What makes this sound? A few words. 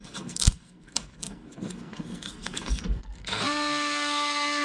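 multi-tool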